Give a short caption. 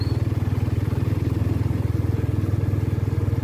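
Motorcycle engine running steadily as it is ridden at low speed, heard from the rider's seat.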